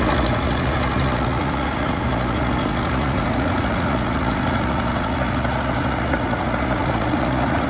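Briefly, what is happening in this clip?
Caterpillar D3K2 crawler dozer's four-cylinder diesel engine running steadily as the dozer pushes dirt.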